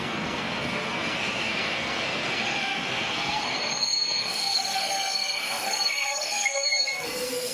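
Vintage railway passenger carriages rolling slowly past along the platform, with a steady rumble from the running gear. About halfway through the rumble fades and thin, high metallic squeals from the wheels and brakes take over.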